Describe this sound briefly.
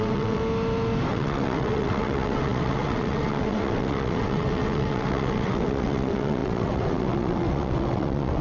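Straight-piped BMW S1000RR inline-four at full throttle.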